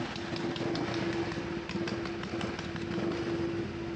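A veteran single-cylinder motorcycle engine, the 1912 Triumph with an overhead inlet valve, catching on a run-and-push start and pulling away, its sharp exhaust beats coming about four or five a second over a steady engine drone.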